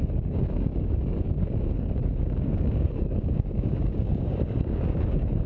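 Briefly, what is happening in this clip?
Motorcycle riding at speed on the highway: a steady low rumble of engine, road and wind on the microphone that holds even throughout.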